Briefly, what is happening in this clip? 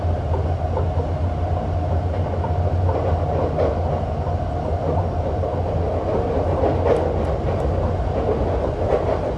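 Hankyu 7300-series electric train (Toyo IGBT VVVF traction) running along the line, heard from inside the car. There is a steady rumble of wheels on rail with a steady hum and scattered clicks over the rail joints.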